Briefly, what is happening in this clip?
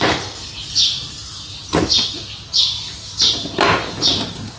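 Kitchen knife slicing a tomato on a plastic cutting board.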